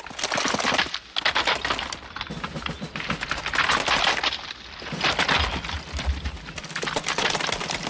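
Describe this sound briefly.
Dozens of wooden-stocked rifles with fixed bayonets being slapped, spun and caught by a drill platoon nearly in unison, making rapid rattling runs of clicks and clacks. The runs break off for brief pauses between drill movements.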